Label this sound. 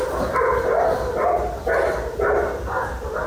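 puppy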